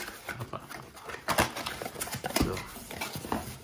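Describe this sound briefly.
Cardboard box being opened by hand: tape peeled off a flap and the lid lifted, giving a series of irregular scrapes and rustles of cardboard.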